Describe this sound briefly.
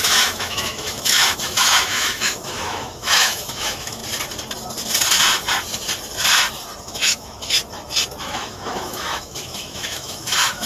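Dry moulded sand-cement lumps crumbling and grating in bare hands, with loose sand rubbed and pressed between the fingers: a run of irregular gritty crunches and rustles.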